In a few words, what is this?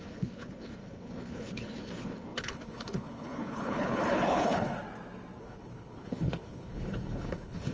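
passing vehicle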